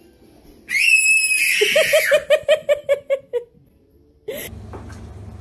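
A small child's high squeal, then a run of quick giggles, about five a second.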